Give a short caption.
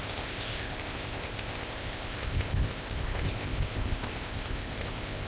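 Steady rain falling, an even hiss throughout.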